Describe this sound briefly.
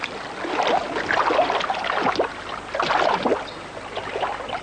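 Shallow seawater splashing and sloshing in irregular surges, some louder than others.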